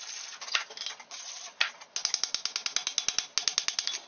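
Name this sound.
hammer on anvil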